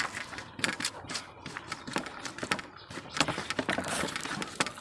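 Eating by hand: fingers mixing and scooping rice and curry on stainless steel plates, heard as irregular small clicks, taps and smacks, several a second.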